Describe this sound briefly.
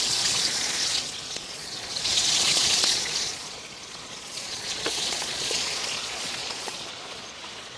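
Quail deep-frying in hot oil in a large iron kadai.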